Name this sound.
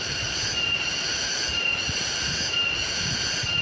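insects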